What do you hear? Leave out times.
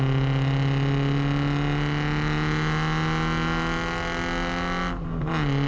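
Porsche 944's four-cylinder engine at full throttle on a race track, revs climbing and falling with the gears.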